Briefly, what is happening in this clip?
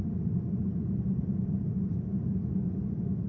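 Steady low rumble of a Boeing 787-10's cabin in flight, the engine and airflow noise heard from a window seat.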